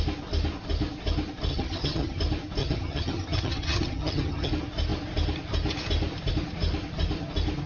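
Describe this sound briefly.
An engine idling steadily.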